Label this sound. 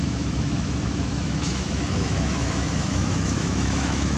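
background noise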